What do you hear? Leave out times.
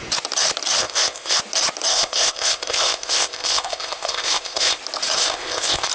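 A folding machete's steel blade rubbed hard with sandpaper discs.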